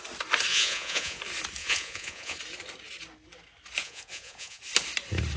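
Fingers rubbing and smoothing the paper pages of an old book while a page is folded down and creased: a soft rustle with a few light crackles.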